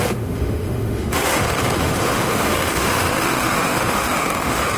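Milwaukee Hackzall one-handed reciprocating saw cutting through the steel frame tube of a Honda Shadow motorcycle. After a brief burst at the start, the blade bites in fully about one and a half seconds in and saws steadily.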